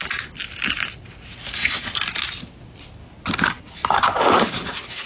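Hands handling jewelry and a small cardboard gift box on a tabletop: a few short rustles and light clicks, spread out, with a cluster near the end.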